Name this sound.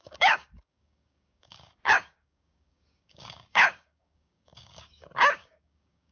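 dog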